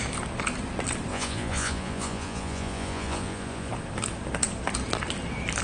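Puppy faintly chewing and nibbling bits of sweet potato off the floor: soft, irregular little clicks and smacks of its mouth, one slightly louder right at the start.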